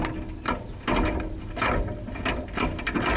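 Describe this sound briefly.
Blue jays landing on a wire-mesh feeder and tugging whole in-shell peanuts out of it. The peanuts click and rattle against the wire in irregular bursts.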